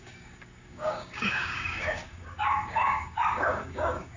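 A dog barking repeatedly, a few short barks a second, starting about a second in, over a low steady hum.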